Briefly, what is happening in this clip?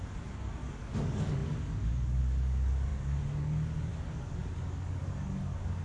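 A motor vehicle's engine running close by.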